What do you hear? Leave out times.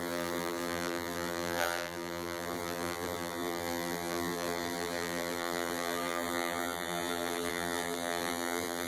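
Large GE DC motor of about 500 hp running steadily on a test stand with a loud, even whir and a faint steady hum.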